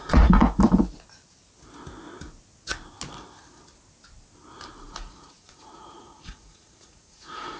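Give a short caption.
A carving knife slicing shavings from a fresh green-wood spoon blank, cutting through where a knot runs through the wood: mostly quiet, with soft cuts and a few sharp clicks.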